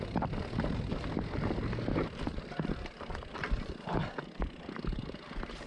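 Mountain bike clattering over a rough trail, heard through a handlebar-mounted camera: a constant rush of tyre and wind noise with many irregular knocks and rattles. The bike is being ridden on a punctured tyre.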